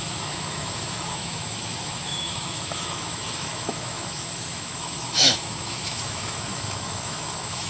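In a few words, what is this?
insects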